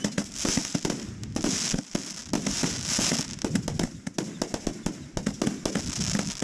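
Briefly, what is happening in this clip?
Fireworks going off in a rapid, dense barrage of bangs and crackles.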